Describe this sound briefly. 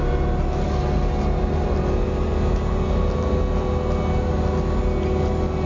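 Compact track loader's diesel engine running at high throttle, driving a forestry mulching head through brush, heard from inside the cab: a steady rumble with a steady whine held over it.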